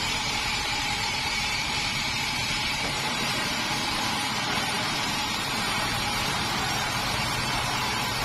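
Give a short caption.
Band sawmill running steadily with its blade sawing through a red meranti log: an even hiss of the cut over a low, steady motor hum.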